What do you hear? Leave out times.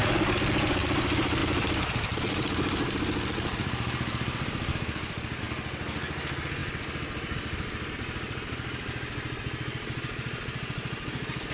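Craftsman riding lawn mower's engine starting and running steadily.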